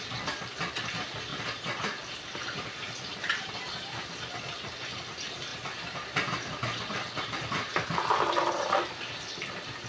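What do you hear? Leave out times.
Stovetop cooking on a gas stove.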